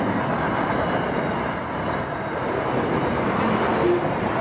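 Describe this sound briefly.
SCT Logistics freight train passing over a level crossing: wagon wheels rumbling and clattering on the rails in a steady stream, with a few brief high squeals.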